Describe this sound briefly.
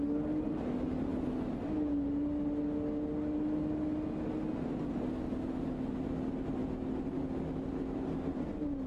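Volvo B7TL double-decker bus with a ZF automatic gearbox, heard from on board: a steady drivetrain whine over a low engine rumble.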